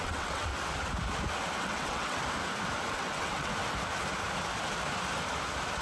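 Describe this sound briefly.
Heavy rain pouring steadily, an even hiss.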